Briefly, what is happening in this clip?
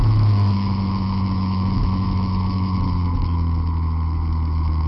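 Peugeot Jetforce Compressor scooter's supercharged engine running loud at steady high revs.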